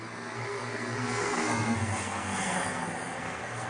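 A car engine running with tyre noise on the road as a car moves through the street. The sound swells towards the middle and eases off near the end.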